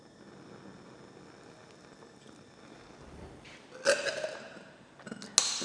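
Magnesium flaring up as it burns in a gas jar of pure oxygen: a sudden hissing burst about four seconds in that fades over a second, then a second burst just before the end.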